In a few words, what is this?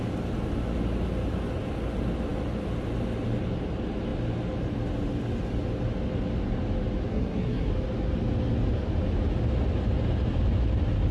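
car wash dryer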